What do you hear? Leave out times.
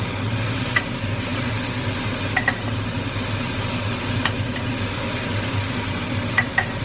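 A ladle stirring soup in a clay pot and clinking against it, with a dozen or so sharp clinks spread through the stretch over a steady background hiss.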